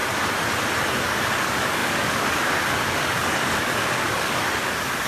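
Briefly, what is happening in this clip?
Heavy rain falling steadily, water streaming off a roof edge and down a concrete wall.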